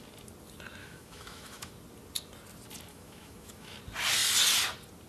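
Laptop's metal chassis sliding and scraping across a tabletop as it is turned. The scrape is one short rubbing noise about four seconds in, after a few faint clicks of handling.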